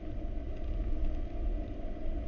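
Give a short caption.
Tropical-storm wind buffeting the nest-box camera's microphone: a steady low rumble that swells and dips with the gusts, with an even hiss of rain over it.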